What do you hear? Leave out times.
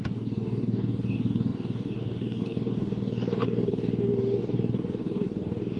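Miniature ride-on railway trains running past on the track: a steady low rumble of wheels on rail.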